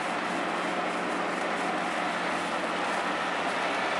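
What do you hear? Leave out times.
KC-575 rice combine harvester running steadily while it cuts and threshes standing rice, its engine and machinery making a continuous loud drone with a few steady tones in it.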